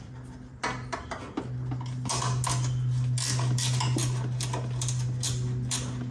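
Ratchet and socket clicking and clinking in short, irregular runs as the 14 mm nuts on top of a front strut mount are undone, over a steady low hum that grows louder about one and a half seconds in.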